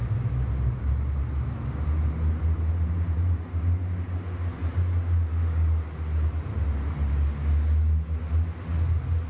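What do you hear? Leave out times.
1992 Volkswagen Corrado SLC's VR6 engine through a TT stainless cat-back exhaust, a steady low exhaust rumble as the car drives out of sight inside a concrete parking garage.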